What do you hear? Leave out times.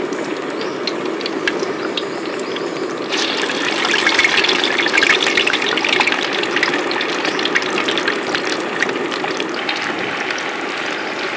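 Mutton vadas deep-frying in hot oil in an aluminium kadai.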